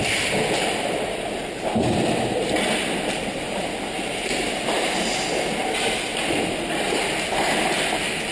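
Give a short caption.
Ice hockey play heard from behind the goal.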